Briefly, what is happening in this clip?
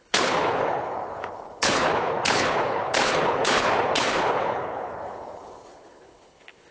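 Six shots from a Benelli M4 tactical 12-gauge semi-automatic shotgun: one.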